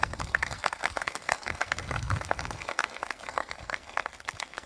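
Audience applauding with many hands clapping; the clapping starts all at once and thins out near the end.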